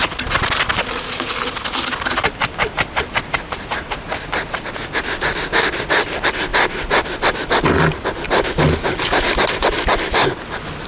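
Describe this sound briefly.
An animal right at the trail camera making rapid, rhythmic huffing and scratching sounds.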